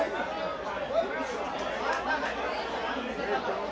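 Crowd chatter: many people talking at once, no voice standing out.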